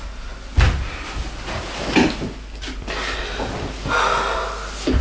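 A person's breathing and small movements: a few soft knocks and thumps, the first and loudest about a second in, and a long breath out about four seconds in.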